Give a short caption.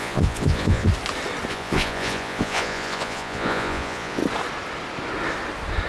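Footsteps of a hiker running uphill over rock and dry leaf litter: irregular thuds and scuffs, with knocks and rattling from the handheld camera.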